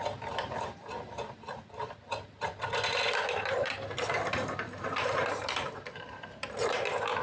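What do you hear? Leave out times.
Plastic balls rolling and clattering down the plastic chutes and funnels of a building-block marble run, several at once, making a dense rattle of clicks.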